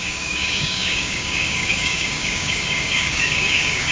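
Outdoor ambience of small birds chirping and twittering, with a low steady rumble underneath.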